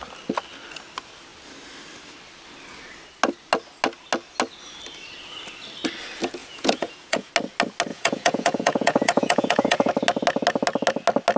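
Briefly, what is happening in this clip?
Wooden boards being knocked with a piece of wood: first scattered single knocks and knife-on-wood clicks.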